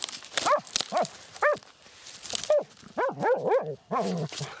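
Hunting laika dogs yelping and barking excitedly, about nine short calls that each rise and fall in pitch, with a quick run of them past the middle, as they work a burrow where they scent game.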